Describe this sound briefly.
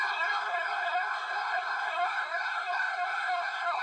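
Several NOAA weather radios sounding their alert alarms at once, starting abruptly.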